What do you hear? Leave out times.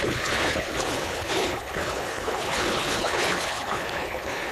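A canoe coming ashore in shallow water on a stony beach: water sloshing around the hull, with occasional knocks and scrapes of the hull, paddle and gear against the stones.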